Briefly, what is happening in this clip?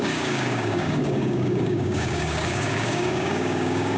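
Chevy mud truck's big-block V8 revving hard as its tires churn through deep mud, throwing mud and water.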